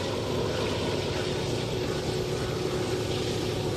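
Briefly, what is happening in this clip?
A pair of GE/Wabtec AC44i diesel-electric locomotives working hard as they haul a loaded ore train up a grade, a steady low engine drone.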